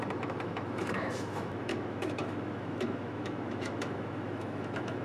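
Scattered light clicks and taps of a socket on an extension being fitted onto an exhaust flange nut and knocking against the heat shield, a few irregular strikes over a steady background hiss.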